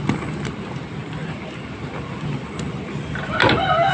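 A pan of fish and eggplant stew boiling on the stove: a low, steady hiss with a few faint pops. Near the end a sharp metal clank against the pan rings on for about a second.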